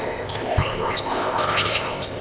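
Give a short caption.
Live sound of a basketball game in a gym: a basketball dribbling and bouncing on the hardwood floor amid players' and spectators' voices and shouts.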